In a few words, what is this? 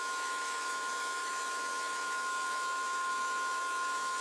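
vacuum cleaner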